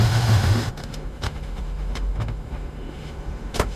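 Sewing machine stitching with a steady hum that stops about a second in, followed by a few scattered sharp clicks.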